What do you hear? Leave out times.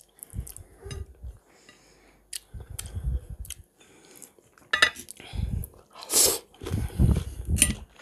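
A metal fork clinking and scraping against a foil tray of cucumber and tomato salad as pieces are speared, with scattered sharp clicks and a few louder rustles and thumps.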